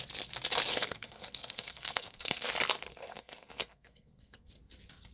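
Plastic wrapper of a baseball card pack being torn open and crinkled: a dense crackle for about four seconds that then dies down to faint rustling.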